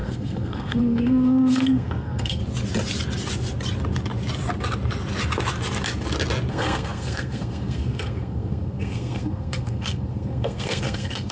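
Small album packaging and photocards being opened and handled by hand: scattered ticks, taps and plastic crinkles, with a short hummed note from a person about half a second in.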